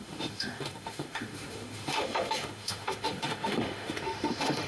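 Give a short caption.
Steel ratcheting jack stand being adjusted by hand, with a wooden block on its saddle: irregular metallic clicks and clinks from the toothed post, mixed with a few short scrapes and knocks.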